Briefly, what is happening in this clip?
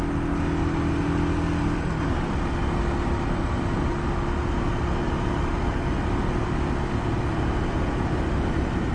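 Royal Enfield Classic 350's single-cylinder engine held at full throttle near its top speed of about 110 km/h, its note steady under a loud rush of wind and road noise.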